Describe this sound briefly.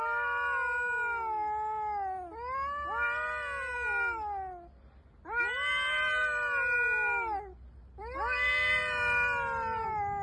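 Ginger tabby cats yowling in a face-off.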